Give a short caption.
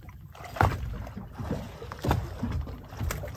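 Water slapping and splashing irregularly at the side of a small boat, with a hooked mahi-mahi thrashing at the surface beside the bow.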